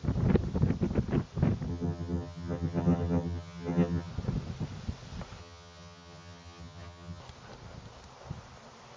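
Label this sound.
wind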